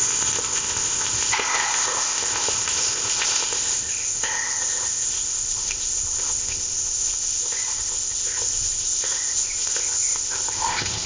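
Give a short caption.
Sliced onions frying in butter in a cast-iron pot.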